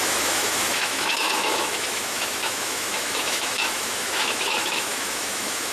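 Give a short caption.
Steady rush of a shallow rocky stream, with scattered light clicks and knocks from a metal folding camp table being unfolded and assembled.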